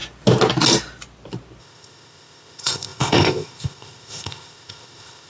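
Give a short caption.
Hands working double-sided tape onto card stock: a few short rasps of tape being pulled and pressed, with light clicks and paper handling in between.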